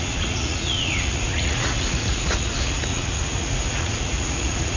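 A ballpoint pen scratching faintly as it is pressed along drawn lines through paper into a foam printing plate, with a light falling scrape about half a second in. Under it runs a steady high-pitched whine and a low hum.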